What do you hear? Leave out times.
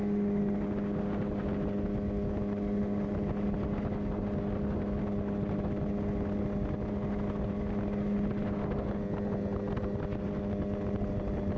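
1995 Sea-Doo Sportster jet boat's Rotax 657X two-stroke twin running under way.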